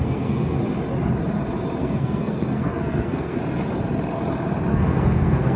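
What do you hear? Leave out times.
A river tour boat's engine running steadily underway, a continuous low hum.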